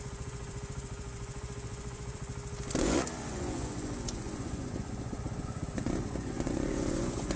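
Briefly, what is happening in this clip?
Trials motorcycle engine running at low revs over rocks, the throttle opened and closed in short bursts so the pitch rises and falls.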